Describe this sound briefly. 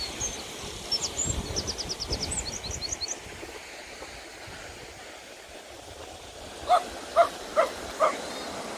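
Wind buffeting the microphone with a steady rumble.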